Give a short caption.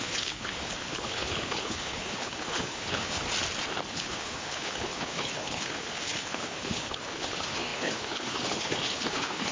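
Steady rustling, scraping and crackling of a casualty drag litter being pulled through tall grass and brush by several people on foot, with their gear jostling.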